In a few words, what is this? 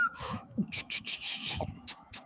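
whistling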